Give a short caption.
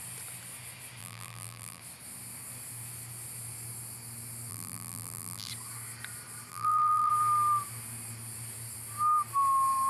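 Someone whistling two held, level notes.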